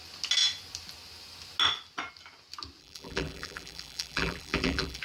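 A ceramic plate and knife clinking and knocking as they are set down on a stone counter and the frying pan is handled: two sharp knocks early, the louder just under two seconds in, then a cluster of clatters near the end. Under them, a faint steady sizzle of chopped garlic frying in oil.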